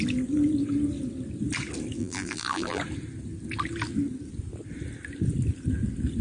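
Muddy ditch water dripping and splashing as someone wades through it, with scattered drips and small splashes, then heavier sloshing near the end.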